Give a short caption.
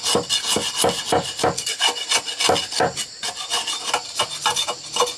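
Scattered light knocks of dried corn ears being handled over a steady high insect drone.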